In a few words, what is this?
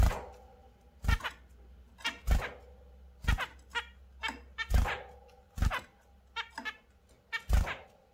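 cage birds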